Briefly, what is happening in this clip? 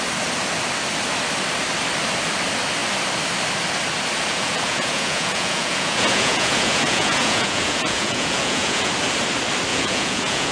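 Rushing floodwater, a steady, loud rush with no pauses.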